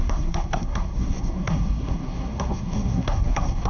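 Chalk writing on a chalkboard: an irregular run of sharp taps and short scrapes, about three to four a second, as a formula is written, over a steady low hum.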